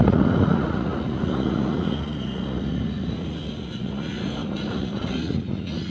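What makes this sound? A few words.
quad bike engine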